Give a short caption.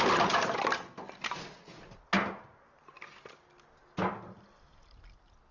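Split firewood logs tumbling and clattering against each other and a metal wheelbarrow.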